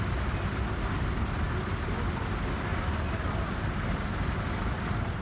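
An engine running steadily with a low rumble, with people's voices in the background.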